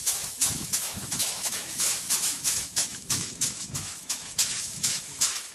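Running footsteps crunching on shingle pebbles, about four crunches a second, with dull thumps from the jolting handheld camera beneath them.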